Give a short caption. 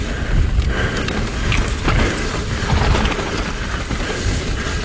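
Mountain bike ridden down a rough enduro trail: tyres rolling over dirt and rocks, with the bike rattling and knocking.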